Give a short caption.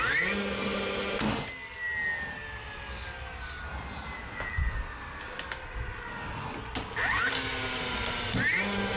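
DeWalt 20V cordless framing nailer.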